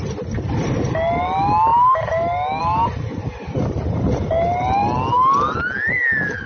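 Motorcycle riding over a rough dirt track: a steady low rumble, with a high whine that rises in pitch over about a second, twice, then rises for longer and falls again near the end.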